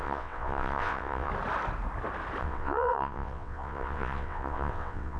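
Marsh water sloshing and splashing steadily as someone wades through it in waders. About three seconds in comes one short call that rises and then falls.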